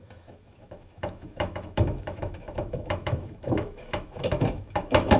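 Irregular metal clicks, knocks and light thuds as the outer rotor of a washing machine's direct-drive motor is worked loose and pulled off the drum shaft by hand, starting about half a second in and busiest from about one and a half seconds in.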